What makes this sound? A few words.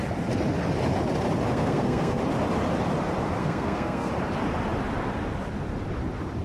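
ocean waves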